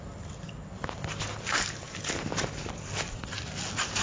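Short scuffs and clicks of someone moving and handling things close to the microphone. The first second is quiet, a sharp click comes about a second in, and several scuffs follow.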